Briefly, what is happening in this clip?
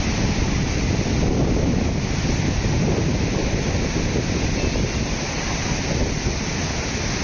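Fast mountain river rushing over rocks in whitewater rapids, a steady loud rush, with wind buffeting the microphone.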